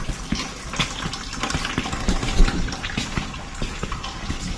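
Footsteps and camera handling: scattered soft taps and rustles over a low hiss, with one sharper tap a little past the middle.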